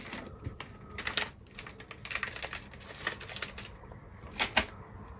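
Hands handling a nylon cable tie and small parts on a workbench: irregular light plastic clicks and rustles, with a sharper click about four and a half seconds in.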